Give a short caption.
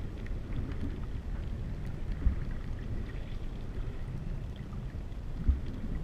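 Muffled underwater sound from a submerged camera: a low, uneven rumble of moving water with scattered faint clicks.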